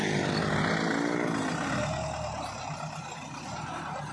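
A small motorcycle engine revving, its pitch rising and falling, for about two seconds. Then it gives way to tractor engines running steadily at a lower level.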